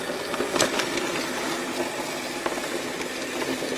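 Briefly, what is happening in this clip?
Magic Train On30 model diesel locomotive running on the track: the steady whirr of its small electric motor and gears, with a few sharp clicks.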